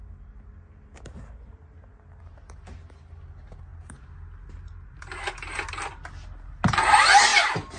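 Light clicks and handling, then a battery-powered circular saw is triggered twice near the end: a short burst, then a louder run of about a second.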